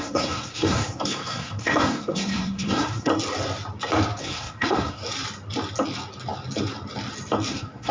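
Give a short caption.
Wooden spatula stirring and scraping split toor dal and chana dal around a nonstick kadai as the lentils roast in a little oil on medium flame.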